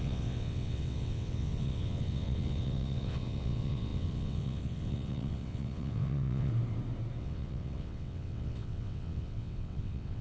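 Steady low rumble of a vehicle engine running, swelling briefly about six seconds in, with a faint high whine that fades out around the middle.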